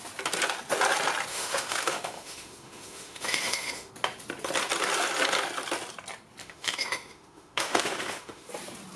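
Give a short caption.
Ice cubes clattering and clinking as they are tipped from a plastic ice container into a ceramic mug, in repeated runs with short pauses.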